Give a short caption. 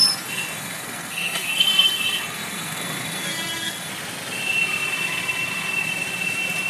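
Dense road traffic with engines running and horns honking again and again.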